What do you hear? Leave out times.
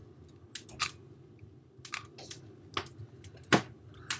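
Irregular sharp clicks and knocks of a clear plastic airsoft gearbox being handled and turned over.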